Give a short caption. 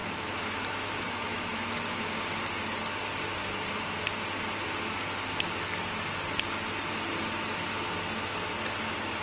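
A handful of sharp, brief metal clicks and taps, spread out, from a small steel pick tool working in the piston bores of a Honda CBR1100XX brake caliper, over a steady background hiss.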